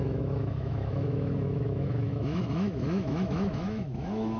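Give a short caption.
Stand-up jet ski engine revving hard as the ski rides out through breaking surf.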